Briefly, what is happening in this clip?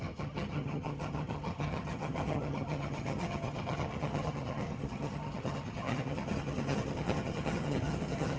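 Steam locomotive 16.27 running fast with its tender.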